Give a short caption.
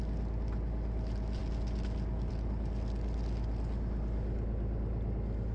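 Fishing boat's engine running steadily underway, a loud low drone, with light rustling and clicks as a plastic bag and a mesh keep net are handled.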